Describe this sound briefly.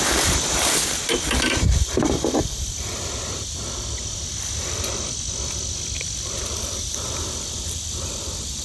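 Insects chirping in a steady outdoor chorus.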